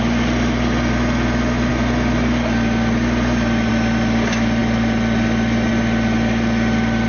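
Kubota BX23S sub-compact tractor's three-cylinder diesel engine running. Its pitch rises as the hand throttle is opened at the start, then it holds steady at the higher speed.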